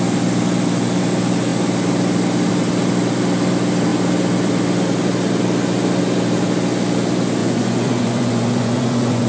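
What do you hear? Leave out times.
A few faint clicks over a quiet background.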